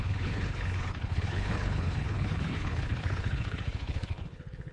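KTM 390 Adventure's single-cylinder engine running at low speed, dropping near the end to a slower, pulsing idle as the bike slows.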